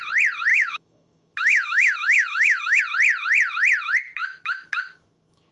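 12-volt vehicle alarm siren, set off by breaking the laser beam on its LDR light sensor, warbling loudly up and down about three times a second. It drops out about half a second in, starts again half a second later, then changes to a few short beeps and stops about four and a half seconds in.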